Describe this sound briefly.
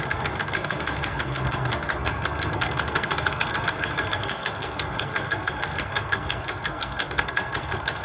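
Pet hedgehog drinking from a hanging water bottle's metal ball-tip spout: an even, rapid run of clicks as its tongue laps at the nozzle.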